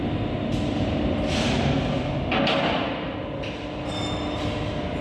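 Semi-automatic petpack baler running with a steady mechanical hum, broken by metal knocks and clanks; the loudest clank comes about two and a half seconds in.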